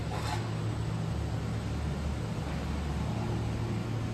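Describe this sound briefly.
Steady low hum and rumble of a rotary drum carbonization furnace's machinery running during LPG preheating.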